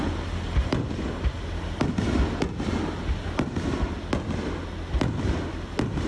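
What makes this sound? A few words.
fireworks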